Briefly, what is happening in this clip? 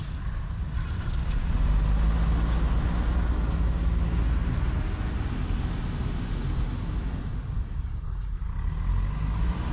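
JCB backhoe loader's diesel engine running under load, its pitch rising and falling as the front bucket pushes and levels sand.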